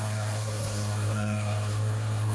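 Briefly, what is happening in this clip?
Hindustan 2021D wheel loader's diesel engine running hard while it works. Its pitch drops and climbs back several times.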